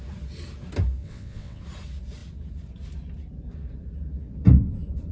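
Onboard running noise of a Southern Class 377 electric multiple unit: a steady low rumble, with two sharp knocks, one about half a second in and a louder one near the end.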